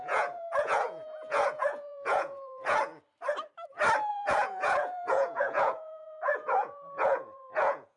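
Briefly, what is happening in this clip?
Dogs howling and barking together.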